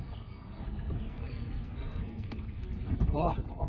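Wind buffeting the microphone over the rumble of knobby mountain-bike tyres rolling on asphalt while riding an e-bike. A brief voice sound comes near the end.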